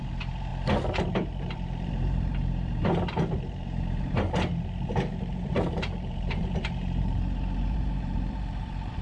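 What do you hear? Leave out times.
Mini excavator's diesel engine running steadily as its boom pulls a cable through an old buried water line.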